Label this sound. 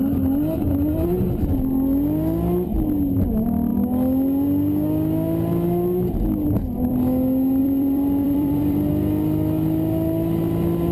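car engine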